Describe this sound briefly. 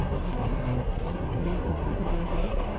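Passenger train running along the line, heard from inside the carriage.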